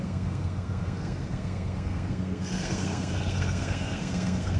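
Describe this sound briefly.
Rice combine harvester's engine running with a steady low hum, growing louder as the machine works closer through the field.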